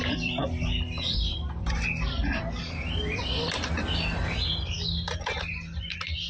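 Small birds chirping continually, with a sharp chop of a blade through a chicken leg onto a wooden block at the start and several more sharp knocks scattered through.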